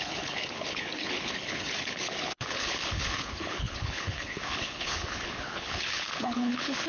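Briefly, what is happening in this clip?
Rustling and snapping of leafy plants and footsteps on dry ground, made up of many short rustles and clicks.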